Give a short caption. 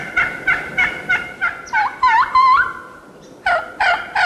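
Wild turkeys gobbling.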